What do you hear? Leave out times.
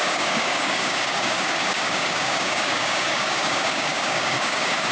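Steady rush of flowing water.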